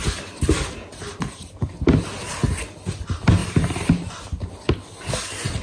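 Soft bread dough being kneaded by hand on a floured wooden chopping board: irregular soft thumps and slaps as the dough is pushed and folded against the board.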